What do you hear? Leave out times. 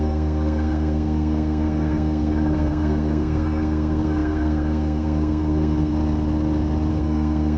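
Light aircraft's piston engine and propeller running steadily in flight, a constant, unchanging drone.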